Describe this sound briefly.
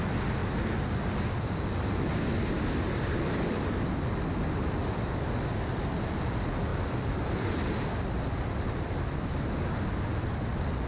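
Motorcycle running at steady road speed, its engine under a heavy rush of wind over the microphone.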